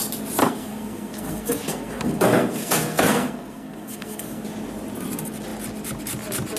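Chef's knife slicing bell peppers on a plastic cutting board: irregular knocks as the blade strikes the board, thickest about two to three seconds in.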